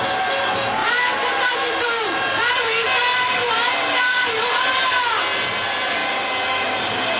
Former president is a speech, Sony ECM-MS907, Sony Hi-MD MZ-RH1
26 June 2010, 17:35